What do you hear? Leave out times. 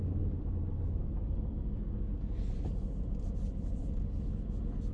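Aston Martin Vantage's 4.0-litre twin-turbo V8 running at low revs with a steady rumble.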